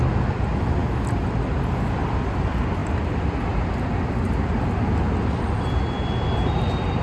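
Steady noise of road traffic.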